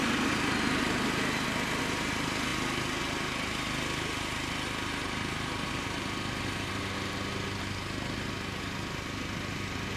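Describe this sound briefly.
Electric ducted fan of a radio-controlled model jet, a 90 mm Wemotec fan, whining and rushing in flight.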